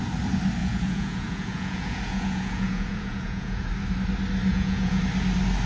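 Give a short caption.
Street traffic with a steady engine hum.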